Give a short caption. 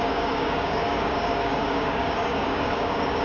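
Lenovo System x3650 M2 rack server's cooling fans running, a steady rushing whir with a few constant tones in it.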